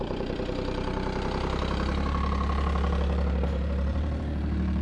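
Side-by-side utility vehicle's engine idling, a steady low drone.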